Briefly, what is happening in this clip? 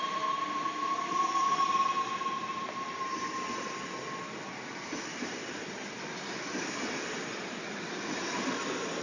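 NS Sprinter Lighttrain electric multiple unit pulling away.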